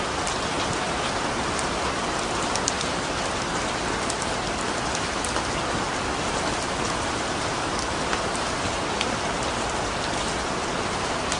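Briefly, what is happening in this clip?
Steady rain falling on a surface: an even hiss with many scattered drops ticking through it.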